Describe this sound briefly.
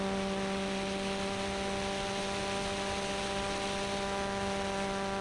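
RC model airplane's motor and propeller running at a steady, unchanging pitch, heard from a camera mounted on the plane, with air rushing past the fuselage.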